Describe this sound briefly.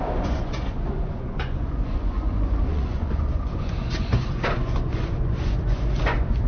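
Electric pallet truck driving over a dock plate into a trailer.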